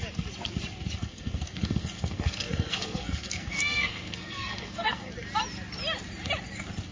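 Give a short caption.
Horse galloping on soft arena dirt.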